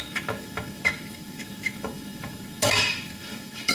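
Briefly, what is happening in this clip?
Scattered light clicks and taps.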